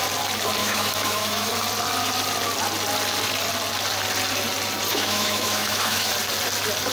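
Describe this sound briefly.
Spiced beef for kala bhuna sizzling steadily as it fries in oil in a wok, turned with a wooden spatula that gives scattered faint scrapes and knocks.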